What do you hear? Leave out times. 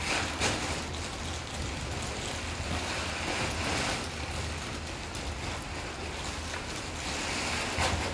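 A faint, even hiss like rain or running water.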